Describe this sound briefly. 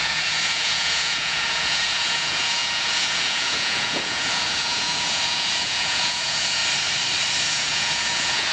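Jet airliner engines running.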